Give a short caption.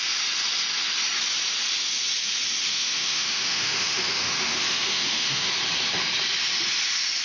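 GWR King class 4-6-0 No. 6024 'King Edward I' hissing loudly, steam blasting from its open cylinder drain cocks as it moves slowly.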